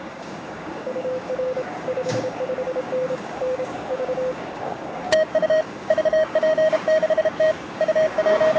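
Morse code (CW) tones from an amateur radio transceiver on the 15-metre band. A fainter, lower-pitched signal keys on and off for a few seconds. A sharp click comes a little past halfway, and then a louder, slightly higher-pitched signal sends fast keyed characters.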